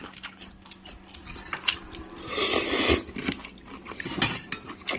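Someone eating udon close to the microphone: chewing and light clicks of metal chopsticks on the metal bowl, with one loud slurp of noodles about two and a half seconds in.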